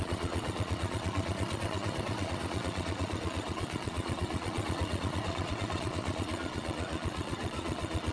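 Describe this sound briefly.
Small engine driving a street sugarcane juice crushing machine, running steadily with a rapid, even thumping.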